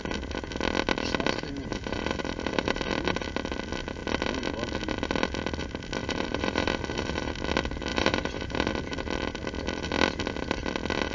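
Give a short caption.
Passenger train running, heard from inside the carriage: a steady rumble of wheels on rails with constant rattling and clicking.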